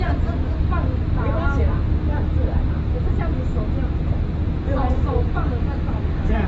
虎嘯公園, Da’an Dist., Taipei City - in the Park
in the Park, Several older people taking pictures, air conditioning Sound